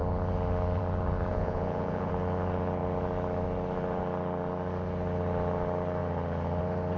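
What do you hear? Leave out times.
Heavy earthmoving machine's diesel engine running steadily.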